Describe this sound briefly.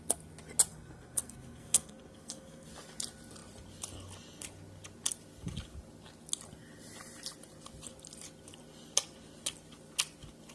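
A person eating street tacos and pickled vegetables close to the microphone: chewing and biting, with many sharp, crunchy clicks spread irregularly through the chewing.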